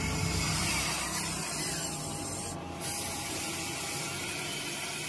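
Huina radio-controlled toy excavator working: its small electric motors and gears whirring steadily while the bucket scrapes and scoops wet mud.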